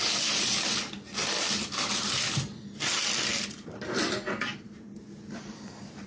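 Wax paper rustling and crinkling in several short bursts as it is handled, quieter over the last two seconds.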